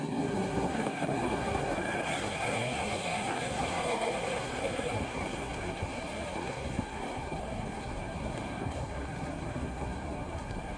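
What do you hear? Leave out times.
VR Class Dv12 diesel-hydraulic locomotive approaching and passing with a short freight train.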